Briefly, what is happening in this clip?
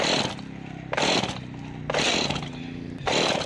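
Stihl two-stroke chainsaw being pull-started.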